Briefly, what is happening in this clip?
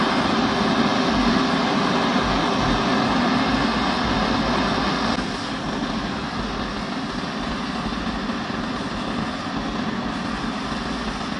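Wood lathe running with a handheld butane torch hissing against the spinning coconut-wood vase, scorching its surface.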